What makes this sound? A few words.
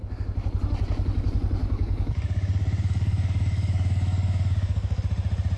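motorcycle engine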